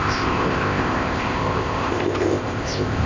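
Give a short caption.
Class 170 Turbostar diesel multiple unit moving slowly along a platform, its underfloor diesel engines giving a steady low hum.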